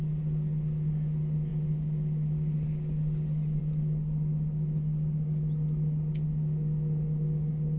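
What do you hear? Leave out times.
Airbus A321's IAE V2500 turbofan engines at taxi idle, heard inside the cabin as a steady low drone with a strong hum.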